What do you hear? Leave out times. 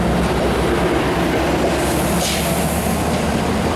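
NJ Transit diesel-hauled passenger train passing close by.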